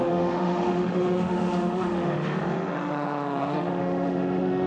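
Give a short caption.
Engines of several race cars circulating together on a circuit, a continuous mix of engine notes whose pitches slowly rise and fall as the cars pass.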